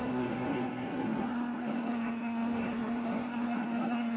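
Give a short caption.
Kawasaki Brute Force 750 ATV's V-twin engine running steadily while riding a snowy trail, with small changes in pitch as the throttle varies.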